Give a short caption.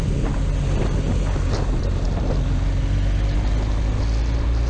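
Motorcycle engine running at road speed, its pitch drifting up and down with the throttle, under a steady heavy wind rumble on the microphone.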